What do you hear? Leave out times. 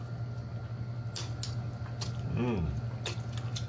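Close-miked eating of chicken wings: scattered wet mouth clicks and lip smacks as meat is stripped from the bone and fingers are sucked.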